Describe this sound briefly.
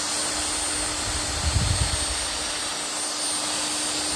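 Electric motor driving a balloon whisk through thin cake batter, running at a steady whine with a few dull knocks.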